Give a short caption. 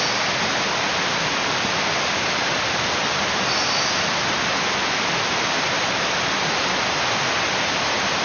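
Steady high-pitched insect drone over an even background hiss.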